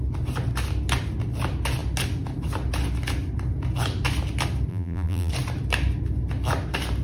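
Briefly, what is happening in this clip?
A deck of oracle cards being shuffled by hand, cards slid from one hand onto the other.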